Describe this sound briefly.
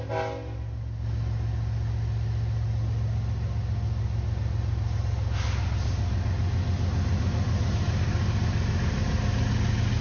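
Several diesel freight locomotives, BNSF and Kansas City Southern units, pass close by with a loud, steady low engine rumble.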